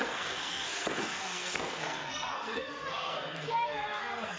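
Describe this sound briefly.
Radio-controlled monster trucks racing on a concrete floor.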